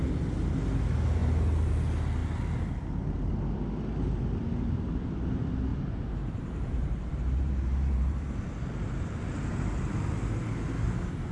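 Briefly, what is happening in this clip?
City buses pulling into a kerbside stop, their diesel engines running low and steady over passing car traffic.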